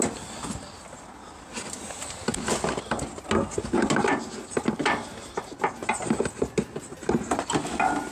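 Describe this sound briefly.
Handling noise from a battery cable and hand tools being worked on the sawmill's metal frame.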